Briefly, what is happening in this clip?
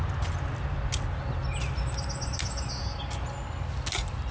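A small hand shovel digging into garden soil: a few sharp strikes as the blade stabs into the dirt and turns it over.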